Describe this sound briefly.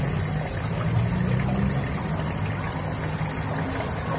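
Steady trickling of aquarium water, with a low hum underneath, as from a running aquarium filter.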